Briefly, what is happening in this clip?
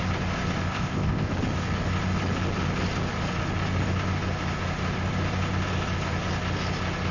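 Engine-driven high-pressure fire pump running steadily under load.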